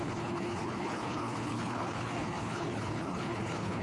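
A steady mechanical hum, a constant low drone over an even rushing noise, with no change throughout.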